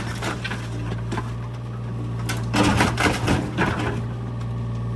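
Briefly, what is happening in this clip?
Yanmar mini excavator's diesel engine running steadily while its bucket rips into an old wooden garage. Wood cracks and splinters and boards and roofing crash down in repeated bursts.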